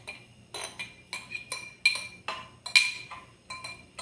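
Metal spoon clinking against ceramic bowls and cups during a meal: about a dozen short, irregular clinks, each with a brief high ring, the loudest about three seconds in.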